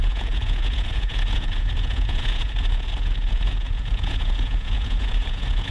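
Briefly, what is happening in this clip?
Honda Africa Twin's parallel-twin engine running steadily at road speed, under a loud, even rumble of wind buffeting the camera microphone. There are no shifts or revs and no sudden sounds.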